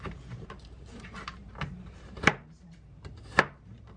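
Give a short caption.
A knife cutting bacon on a wooden cutting board, a scattering of sharp knocks.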